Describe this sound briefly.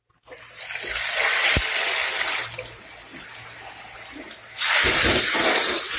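Cut potato chips deep-frying in hot oil in a karahi.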